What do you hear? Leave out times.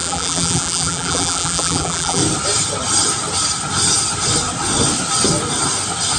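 Narrow-gauge steam locomotive working a train.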